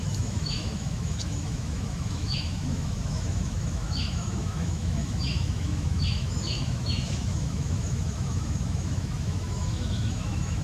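Outdoor ambience: a steady high insect drone over a low rumble, with about nine short high chirps, several in quick succession around six and a half seconds in.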